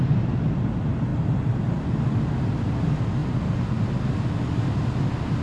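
Boat engine running steadily under the rush of the churning wake, with wind buffeting the microphone.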